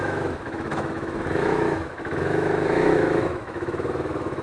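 Motorcycle engine revving up under acceleration, dipping briefly about two seconds in, then climbing again before settling to a steadier run.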